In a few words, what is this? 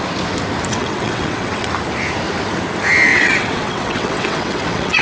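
bird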